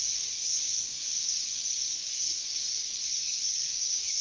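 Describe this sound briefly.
Tropical forest at dusk: a dense, high-pitched chorus of insects, buzzing with a fast pulse.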